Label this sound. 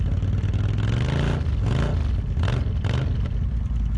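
ATV engine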